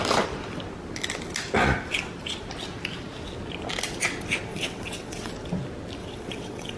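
Black-capped capuchin monkey biting and chewing a crisp popped chip: scattered short crunches and crackles in clusters, the loudest about one and a half seconds in. The plastic snack bag rustles near the start as a paw reaches into it.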